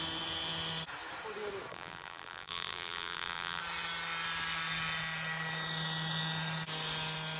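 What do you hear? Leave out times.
Hand-held electric circular saw with a toothed blade cutting through plywood: a steady high motor whine over the rasp of the cut.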